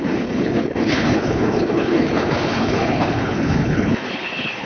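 Drop-tower ride vehicle with its ring of riders plunging down the tower: a loud, rolling rumble that cuts off abruptly just after four seconds in.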